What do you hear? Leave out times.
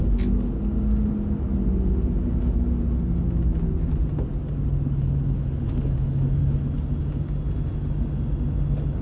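School bus engine and road noise heard from inside the moving bus.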